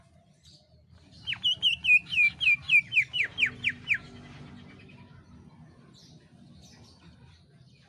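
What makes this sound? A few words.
leafbird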